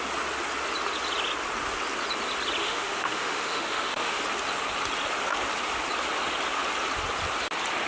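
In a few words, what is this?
river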